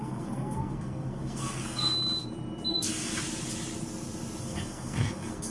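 The DAF 9.2-litre horizontal inline-six diesel of a Solaris Urbino 12 III bus idling with a diesel clatter. A short high beep sounds about one and a half seconds in and again a second later, then a hiss of air runs for a couple of seconds.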